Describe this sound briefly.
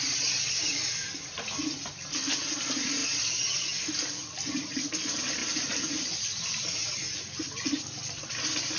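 Water splashing and sloshing in a plastic basin as a baby monkey is washed by hand.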